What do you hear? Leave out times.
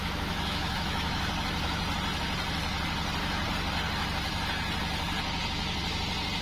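Bandsaw mill running steadily, a constant machine drone with a low hum.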